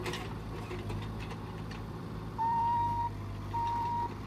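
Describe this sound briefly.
Bobcat E32i mini excavator's diesel engine running steadily, with scattered sharp knocks.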